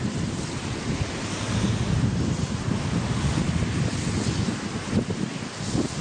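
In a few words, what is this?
wind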